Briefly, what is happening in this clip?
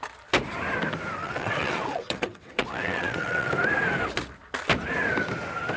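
Skateboard riding back and forth on a mini ramp.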